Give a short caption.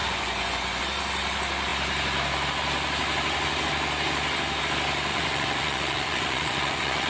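Large band sawmill running steadily, its blade cutting through a trembesi (rain tree) log, with a continuous machine hum.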